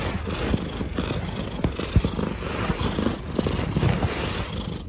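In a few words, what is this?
cat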